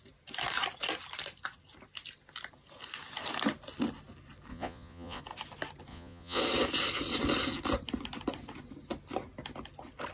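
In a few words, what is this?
chewing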